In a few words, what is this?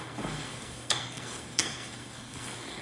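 footsteps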